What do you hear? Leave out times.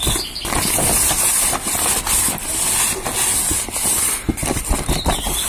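Grid-reinforced plastic sheeting crinkling and rustling in irregular crackles as a cat climbs over and burrows under it.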